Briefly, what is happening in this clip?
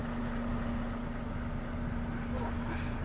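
Semi truck's diesel engine running at low speed while the rig reverses, a steady low rumble with a constant hum, heard from inside the cab.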